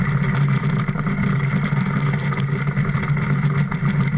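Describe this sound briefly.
DN iceboat running fast over ice: a loud, steady rumble and hiss from the steel runners on the ice and the wind, picked up by a camera fixed to the hull.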